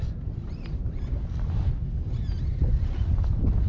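Wind on the microphone and small waves lapping at a plastic kayak hull make a steady low rumble, with a few light clicks in the second half.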